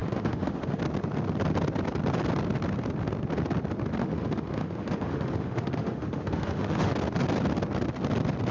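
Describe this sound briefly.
Wind rushing over the microphone with engine and road noise from a two-wheeler riding steadily along a road.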